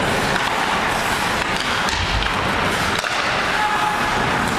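Ice hockey rink noise during play: a steady scrape and hiss of skates on the ice, with a few faint sharp clacks of sticks and puck.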